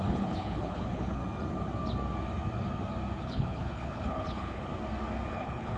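Distant reach stacker lifting a shipping container: its engine and hydraulics give a steady hum with a faint whine over a low rumble. Faint short high chirps come now and then.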